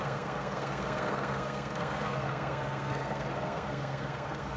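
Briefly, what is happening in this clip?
Helicopter hovering overhead with a tower section slung beneath it on a long line: a steady rotor beat under an even engine hum, which holds at one level throughout.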